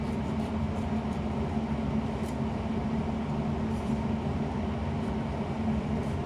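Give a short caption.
Knife chopping a zucchini on a cutting board.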